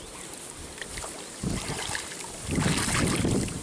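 Lake water splashing and sloshing as a man is dipped under and lifted back out in a full-immersion baptism. It is quiet at first, with a short splash a little before two seconds in and the loudest splashing near the end as he comes up out of the water.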